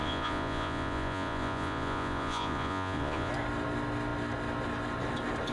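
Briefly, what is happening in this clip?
Steady mechanical hum of running machinery, with a few light metallic clicks and taps.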